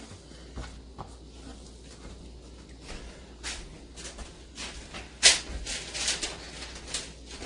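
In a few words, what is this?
bench scraper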